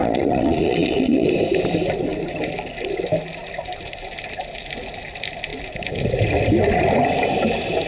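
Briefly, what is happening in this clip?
Underwater bubbling of a scuba diver breathing out through a regulator.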